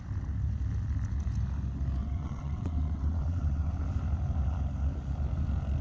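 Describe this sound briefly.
High-wing light aircraft's piston engine and propeller running steadily on the ground, a continuous deep drone.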